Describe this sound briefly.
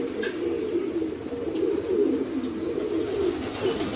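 A flock of black Iranian (Zagh) pigeons cooing together in a steady, dense chorus of overlapping calls.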